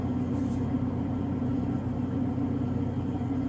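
Room tone: a steady low hum that holds at one level, with no other events.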